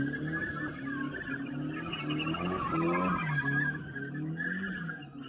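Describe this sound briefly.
Nissan Silvia S14 drifting in continuous circles.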